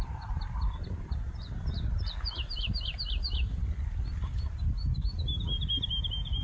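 Wind buffeting the microphone as a steady low rumble, with small songbirds singing over it: a run of short high notes, then a louder series of quick downward-slurred notes about two seconds in, and a fast high trill near the end.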